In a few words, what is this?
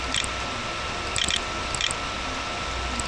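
computer mouse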